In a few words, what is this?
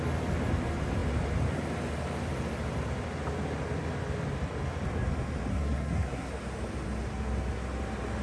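diesel engine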